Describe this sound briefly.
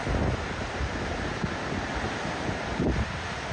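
Wind buffeting the microphone in irregular gusts over the steady rush of rough surf breaking on the beach.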